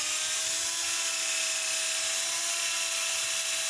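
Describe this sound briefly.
Electric hand drill running steadily, spinning an engine valve against its seat to lap it in with grinding paste.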